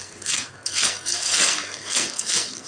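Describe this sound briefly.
Clear plastic bag crinkling in short, irregular bursts as a foam squishy inside it is squeezed and handled.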